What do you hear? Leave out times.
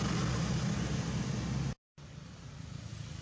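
Steady low hum of a motor vehicle engine running nearby.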